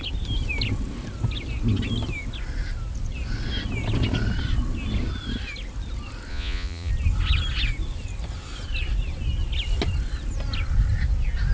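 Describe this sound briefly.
Several birds chirping and calling.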